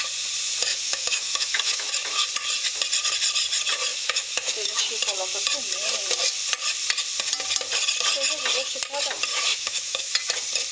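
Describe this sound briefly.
Minced garlic sizzling in melted margarine in the nonstick inner pot of a Mondial Pratic Cook electric pressure cooker, a steady crackle of many small pops.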